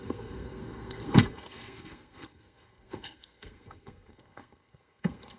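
Cardboard box being handled and turned over on a tabletop: soft rubbing of cardboard, a single knock about a second in, then a few faint taps.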